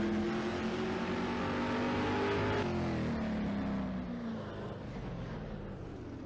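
A car engine revving hard, its pitch climbing for about three seconds, then dropping suddenly and sinking lower as it fades away.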